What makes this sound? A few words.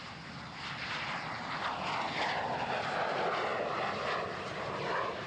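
jet engine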